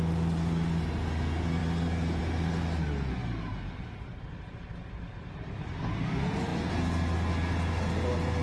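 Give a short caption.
Tractor diesel engine running steadily as the tractor drives down a truck's loading ramp.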